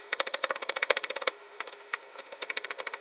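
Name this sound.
tapping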